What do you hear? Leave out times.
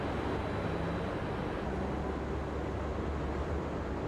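Steady traffic noise at an airport terminal curb: the even noise of vehicle engines running close by.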